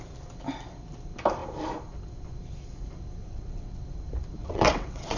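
Clear plastic storage case and packaging handled on a tabletop: soft rustles and light taps, then a cluster of louder knocks and a thud about four and a half seconds in, as the case is picked up and set down.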